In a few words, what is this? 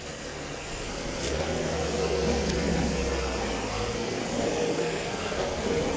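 wind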